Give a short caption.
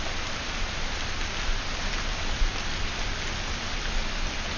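Soft, steady rain falling: an even hiss with scattered faint drop ticks.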